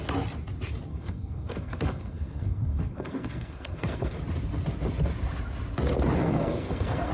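A cardboard box being opened by hand, its flaps pulled apart with scattered knocks and scrapes. About five and a half seconds in, a louder rustle of cardboard and packing as hands reach into the box for the wrapped telescopic ladder.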